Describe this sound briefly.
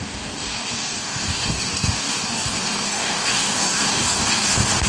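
Approaching DLTB Co. bus, its engine and road noise growing steadily louder as it nears.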